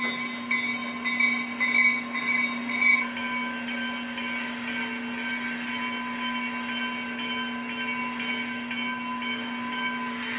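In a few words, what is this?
locomotive bell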